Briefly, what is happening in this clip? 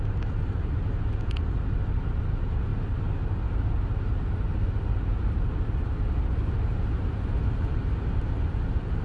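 Road noise inside a moving car's cabin: a steady low rumble of tyres and engine at highway speed.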